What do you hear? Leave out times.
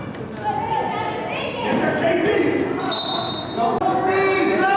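A basketball being dribbled and bouncing on a hardwood gym floor, with shouting voices echoing through the large gym.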